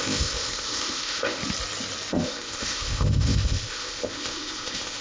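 Onions, tomatoes and green chillies sizzling in groundnut oil in a stainless steel pot as a wooden spatula stirs them. Scattered scrapes and knocks of the spatula against the pot come through the steady sizzle, with a cluster of duller thumps around the middle.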